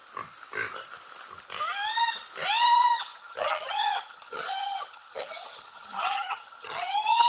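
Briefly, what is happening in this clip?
Wild boar piglet squealing repeatedly from inside a sack: a dozen or more short, high calls, each rising and falling in pitch, coming in irregular bunches with gaps.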